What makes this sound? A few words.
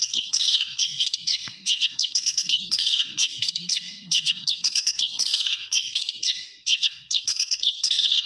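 shrike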